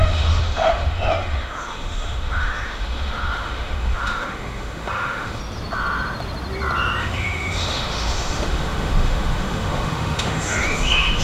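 A crow cawing about six times at an even pace, with smaller birds chirping and a low rumble of road traffic underneath.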